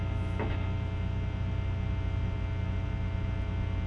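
Steady mains hum and buzz from a tube guitar amp with an Epiphone Wilshire P90 plugged in and its P90 pickups turned up, which the player takes for ordinary single-coil hum rather than a grounding fault. A faint click about half a second in.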